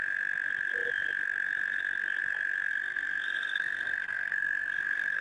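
Night chorus of calling animals: a continuous shrill trill, with a faster pulsing trill above it that comes and goes.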